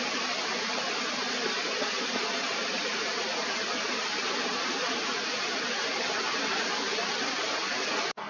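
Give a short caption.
Steady rushing of flowing river water.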